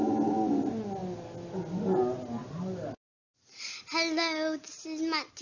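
A child's voice making drawn-out vocal sounds that waver up and down in pitch, cut off abruptly just under three seconds in. After a short silence, a child sings held notes.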